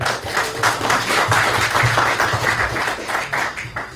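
Audience applauding, a dense patter of many hands clapping that dies down near the end.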